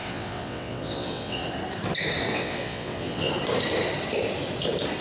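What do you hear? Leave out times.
Shoe soles squeaking in short chirps on a hard court floor, with a ball being struck.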